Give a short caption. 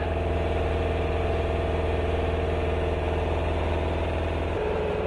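Engine of a military ground support vehicle running steadily.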